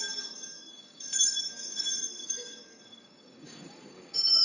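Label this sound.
bell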